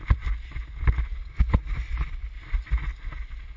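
Low rumble and irregular clattering of a dryland dog-sled rig rolling over a rough dirt trail, with wind buffeting a helmet-mounted microphone.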